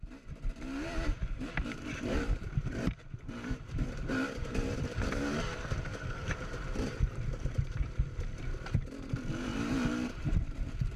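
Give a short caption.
Dirt bike engine revving up and down hard.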